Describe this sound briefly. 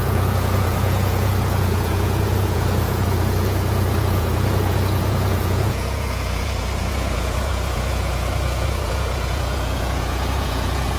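Sonalika tractor's diesel engine running steadily under load, driving a rotavator through wet paddy-field mud.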